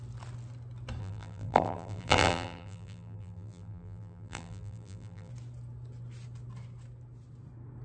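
A chef's knife cutting through crisp grilled mutabbaq onto a paper-lined wooden board: two loud crisp cuts close together about two seconds in, then a single light knock a couple of seconds later. A steady low hum sits underneath.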